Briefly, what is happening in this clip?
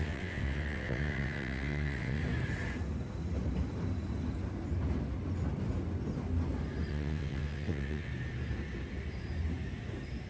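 Sydney Trains electric double-deck passenger train running along a curved platform with a steady low rumble.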